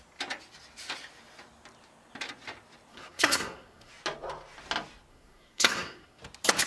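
A staple gun firing staples through a camper's aluminum skin into its wooden frame: a series of sharp shots, about ten in all, the loudest in the second half. Lighter knocks and rattles come from the thin aluminum sheet being pressed against the frame.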